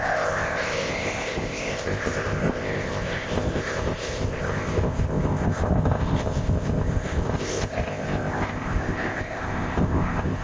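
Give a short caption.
Steady rushing wind on the microphone and road and engine noise of a moving vehicle, unbroken throughout.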